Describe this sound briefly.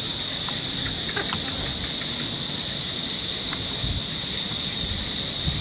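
Evening insect chorus, a steady high-pitched drone of crickets or cicadas.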